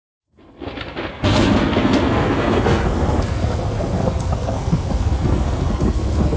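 Rain with a low thunder rumble. It fades in from silence about half a second in, then rises abruptly to a steady loud wash of rain over a deep rumble.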